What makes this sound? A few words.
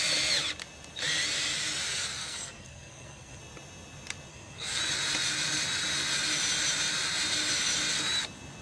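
drill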